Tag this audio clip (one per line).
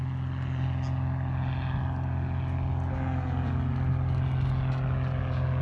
aviation
flight
air-plane
airplane
plane
flying